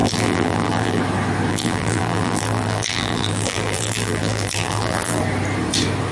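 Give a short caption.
Eating by hand from a steel plate: fingers squishing and mixing wet rice with fish curry against the metal, with chewing and many small scattered clicks and taps.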